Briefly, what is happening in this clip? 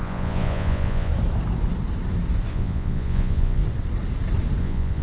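Wind buffeting the microphone of a bicycle-mounted action camera while riding, with a steady low rumble of air and tyre noise.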